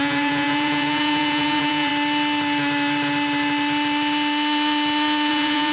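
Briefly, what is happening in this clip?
Counterfeit Stihl MS 280 chainsaw's two-stroke engine under carburettor adjustment.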